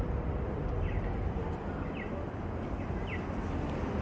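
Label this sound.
crosswalk signal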